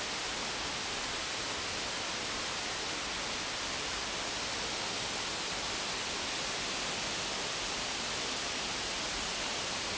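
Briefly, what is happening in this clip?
Steady rushing of water from the creek, an even hiss with no rhythm.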